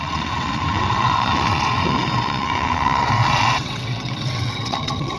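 Toy excavator's small electric motor and plastic gearbox whirring steadily as the arm lowers the bucket, cutting off suddenly about four seconds in.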